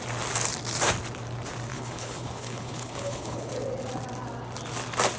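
Clear plastic bag around a shirt crinkling as it is handled, with sharper crackles about a second in and near the end, over a steady low hum.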